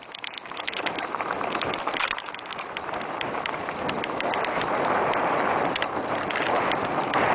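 Mountain bike rattling and clicking as it rides fast down a rocky trail, with wind rushing over the microphone that grows louder from about halfway through.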